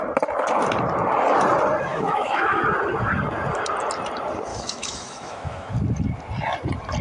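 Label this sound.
skateboard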